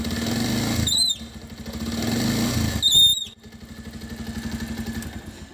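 Bajaj Pulsar's single-cylinder engine revved twice in gear with the rear wheel spinning. Each rev ends in a short, high-pitched squeal from the rear drum brake, about a second and about two and a half seconds in, before the engine settles to idle. The squeal comes from dirt in the brake drum and glazed brake shoes.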